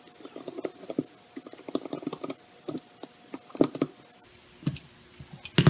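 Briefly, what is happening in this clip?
Small clicks and taps of a screwdriver turning little screws and handling a carbon-fibre arm.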